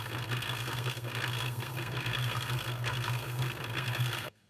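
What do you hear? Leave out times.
Yardmax 1.6 cu ft electric concrete mixer running with a dry mineral mix tumbling in its drum.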